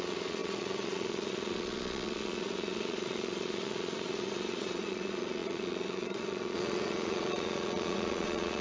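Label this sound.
drone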